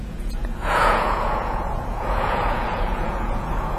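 A person drawing a long, deep breath in and letting it out, starting sharply about a second in, as the client comes out of a hypnotic trance.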